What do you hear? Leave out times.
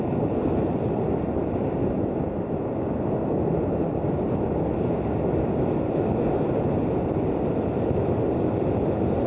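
Steady rush of wind and road noise while riding a motorcycle on a rough desert road, with the engine running underneath.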